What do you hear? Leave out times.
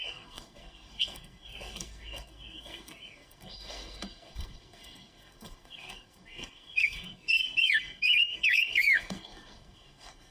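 Caged female silver-eared mesia singing.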